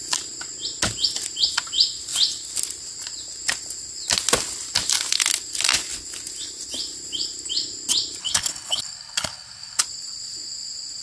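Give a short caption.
Irregular sharp cracks and snaps over a steady high two-tone insect drone.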